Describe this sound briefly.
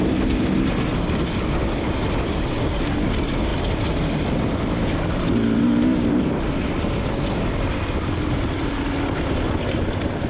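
Beta 300 RR two-stroke dirt bike engine being ridden over singletrack, its revs rising and falling continuously as the throttle is worked.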